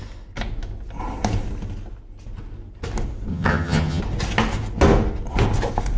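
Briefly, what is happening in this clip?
Plastic clicks, knocks and scraping as a dishwasher's plastic control-module housing is prised past its retaining tab with a metal blade and pushed free.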